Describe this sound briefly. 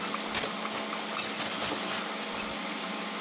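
Pencil scratching on paper in short shading strokes, with scattered light taps of the pencil and hand on the sheet.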